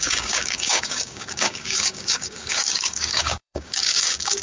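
Paper and card packaging rustling and crinkling as wallets are handled in their boxes: faint, irregular crackles, with the sound cutting out completely for a moment past the middle.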